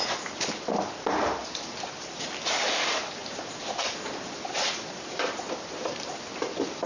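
Metal engine parts and hand tools clinking and knocking on a steel workbench while an engine is being put back together, with one sharp knock about a second in and a short rushing hiss a second or so later.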